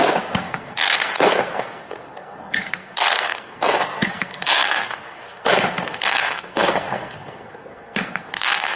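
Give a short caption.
A 36-shot, 500-gram consumer fireworks cake firing.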